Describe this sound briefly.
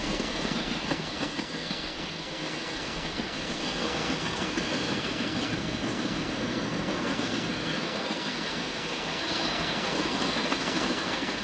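Freight train of tank cars rolling past close by, its steel wheels running on the rails with a loud, steady noise.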